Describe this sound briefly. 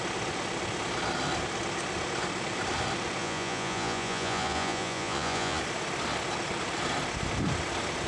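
Volkswagen Amarok's engine running at low revs as the ute creeps slowly nose-down into a steep, deep rut.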